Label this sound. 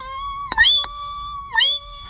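voice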